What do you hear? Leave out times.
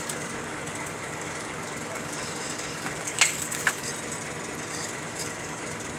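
Engine of work machinery running steadily with a fast, even low beat, and a few sharp knocks.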